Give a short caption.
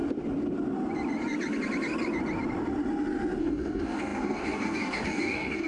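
Electric Crazy Cart drift carts on the move: a motor whine that rises and falls in pitch with speed.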